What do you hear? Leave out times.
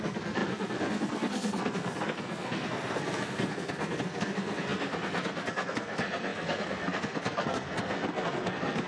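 Midland Railway 4F 0-6-0 steam locomotive No. 43924 working a passenger train.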